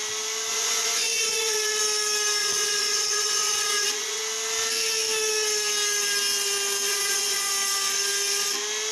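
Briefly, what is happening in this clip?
Handheld rotary tool running with a steady high whine, its small grinding bit cutting serration notches into a steel knife blade.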